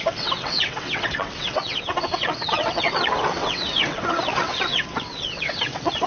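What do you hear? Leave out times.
A flock of chickens clucking and calling, with many short calls falling in pitch and overlapping throughout.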